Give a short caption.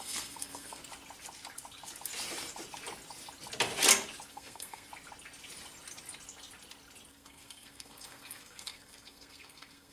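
Engine coolant dripping and trickling from the open coolant temperature sensor port into a catch pan.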